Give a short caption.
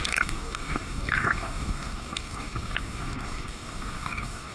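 Underwater sound picked up by a submerged GoPro.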